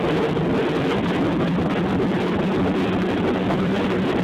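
Snowmobile engine running loud and close at a steady speed, its pitch holding steady.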